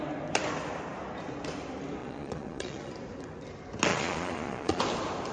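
Badminton rackets striking a shuttlecock in a rally: a series of sharp cracks at irregular intervals, the loudest a little over three and a half seconds in, followed by two in quick succession, echoing in a large sports hall.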